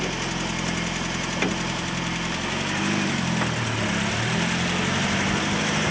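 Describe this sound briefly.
Land Rover Series 109 engine running steadily as the vehicle drives off-road at low speed, with a few sharp knocks along the way.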